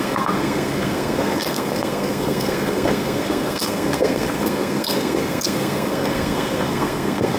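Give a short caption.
A person chewing and eating food close to a clip-on microphone, with scattered short, sharp mouth clicks and smacks over a faint steady room hum.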